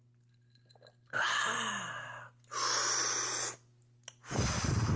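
A man's loud breathy exhalations after gulping a drink: a gasping "ahh" with a falling pitch about one and a half seconds in, then a long blown breath, and near the end a deeper, rougher breath out.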